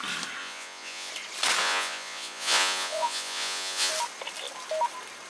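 Two sharp cracks about a second apart, followed by a few short, faint chirps.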